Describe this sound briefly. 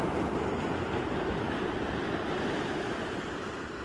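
Ocean surf.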